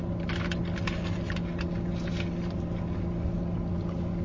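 Crinkling of a foil potato-chip bag as a hand reaches in, then chips crunching while being chewed: a scatter of sharp crackles over a steady hum inside the car.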